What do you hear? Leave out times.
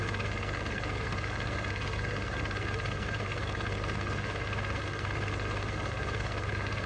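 Steady, unchanging hum and hiss with no events: the background noise of transferring a silent Standard 8 home movie, with no sound of the racing cars.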